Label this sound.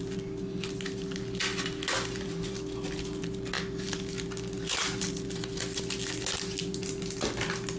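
foil wrapper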